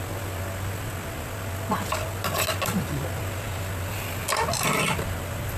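Paper and a plastic triangle ruler being handled on a guillotine paper cutter: a few light clicks and taps about one and a half seconds in, then a short scraping sweep about a second later, over a faint steady hum.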